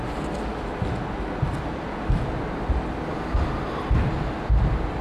Inside the studio hall of the hungarian theatre. The sounds of silent conversations and warm upmovements of a dancer on stage.
international city scapes - topographic field recordings and social ambiences